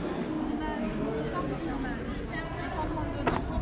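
Background chatter of many visitors' voices overlapping, with no single speaker standing out, and one sharp click about three and a half seconds in.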